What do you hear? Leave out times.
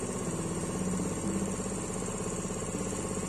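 Tanabe H-264 two-stage, water-cooled marine piston air compressor running steadily on a test run.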